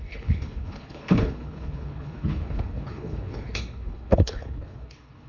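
Handling noise from a phone being picked up and moved: a low rumble with several sharp knocks and clicks, the loudest about a second in and again near the end.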